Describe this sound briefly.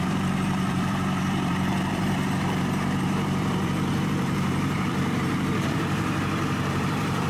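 Kubota RT 120 single-cylinder diesel engine running steadily at an even speed, hauling a heavy load of rice sacks.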